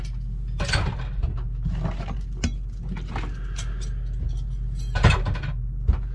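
Scattered clicks, light knocks and rustling of a new plastic coffee maker and its plastic packaging being handled during unboxing, with the sharpest knock about five seconds in. A steady low hum runs underneath.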